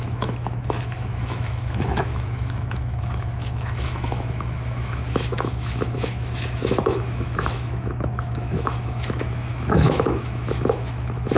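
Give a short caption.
A King Charles spaniel gnawing a knotted chew bone and rooting with its nose in a fabric blanket: irregular clicks, crunches and scuffs.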